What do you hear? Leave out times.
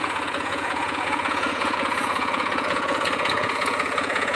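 Farm tractor's diesel engine running steadily, low and even, with no change in speed.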